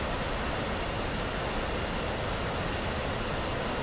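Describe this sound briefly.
Hair dryer running continuously, mixed with pink noise: a steady, even rushing hiss with a faint high whine and no change in level.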